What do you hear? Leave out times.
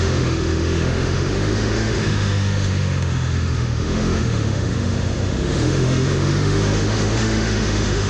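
Small 90cc youth racing quad engine revving hard, its pitch rising and falling again and again as the throttle is opened and eased off.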